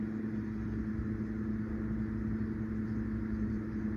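Steady mechanical hum at a constant pitch over a low rumble.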